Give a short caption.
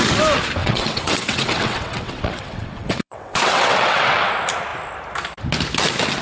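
Shotgun shots fired at clay targets on a skeet field: about eight sharp reports at irregular intervals, each with a short echoing tail. Some are close and loud, others fainter from other shooters.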